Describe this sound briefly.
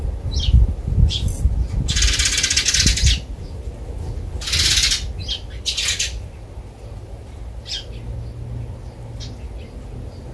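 Small songbirds giving scattered short, high chirps.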